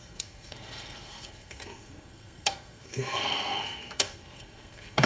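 Thin sheet-steel stand pieces, cut from a computer case, clicking and clinking against each other as they are handled and fitted together by their interlocking tabs. There are a few scattered light clicks and a short metallic scrape about three seconds in.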